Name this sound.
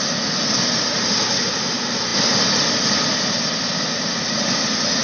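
steam locomotive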